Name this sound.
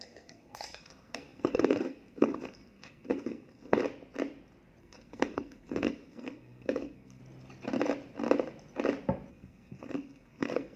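ice chewing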